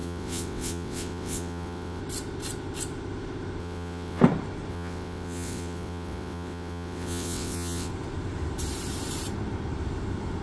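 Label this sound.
brush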